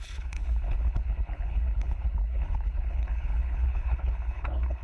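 Mountain bike riding down a steep dirt trail, heard through a helmet camera: heavy wind rumble on the microphone over the rough rush of tyres on dirt and rock, with many small clicks and rattles from the bike.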